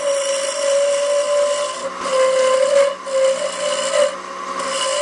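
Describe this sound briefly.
Harbor Freight wood lathe running with a turning tool cutting the spinning mesquite blank: a steady hum under a scraping cut that drops out briefly a few times.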